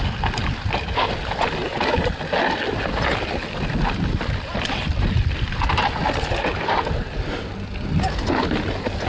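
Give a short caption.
Specialized Epic mountain bike rolling slowly down a rocky dirt trail: tyres crunching over loose gravel and stones, with frequent clicks and rattles from the bike over a low rumble.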